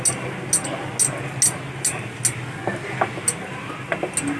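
Spoon stirring thick kheer in a metal pot, making light clicks about twice a second as it knocks the pot, over a faint steady low hum.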